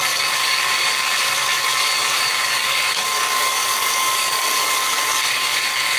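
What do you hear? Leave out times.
Powered slip roll machine running steadily with a constant whine from its electric motor and gearing, rolling a flat steel strip into a ring.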